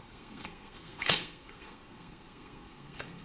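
Playing cards being handled and dealt onto a table: a few short, faint card snaps, the loudest about a second in and two more near the end.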